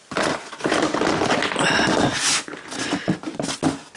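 A small hard-plastic storage box being handled and its lid worked open by hand: an irregular run of plastic scraping, rubbing and clicking.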